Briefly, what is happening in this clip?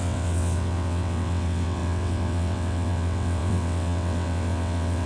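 New Holland tractor's diesel engine running steadily as it pulls a loaded grain trailer slowly across stubble.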